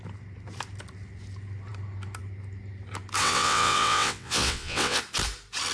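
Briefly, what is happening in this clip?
Battery power tool spinning out the 10 mm bolts of a P-pump's throttle-linkage bracket through a socket on an extension.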